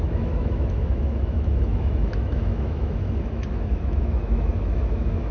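Loud steady low rumble of a subway station, with a few faint clicks.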